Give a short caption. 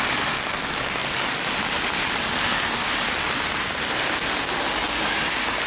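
Steady rain falling and splashing on hard wet surfaces, a continuous hiss that swells louder a few times.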